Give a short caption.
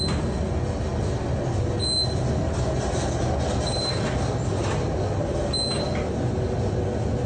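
Otis elevator car descending: steady low rumble of the ride.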